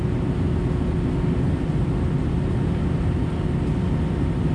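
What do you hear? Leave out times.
Airbus A320-214 cabin noise at a window seat in flight: the steady low rumble of its CFM56 engines and the airflow past the fuselage.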